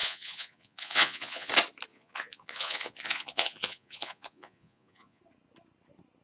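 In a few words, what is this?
foil wrapper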